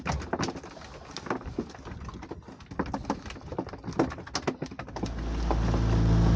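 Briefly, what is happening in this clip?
Freshly landed mackerel flapping and knocking on the boat's deck as they are unhooked, with irregular knocks and rattles of tackle and the fishing line.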